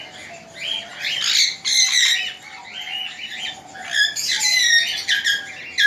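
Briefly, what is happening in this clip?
A flock of caged budgerigars chattering, with many overlapping chirps and squawks that ebb and swell, and a lower warbling call underneath at times.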